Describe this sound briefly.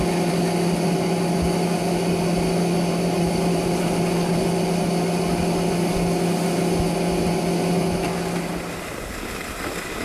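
Old Doppelmayr drag lift's station machinery running: a steady hum with several held tones from the drive and the turning bull wheel, with a few faint clicks.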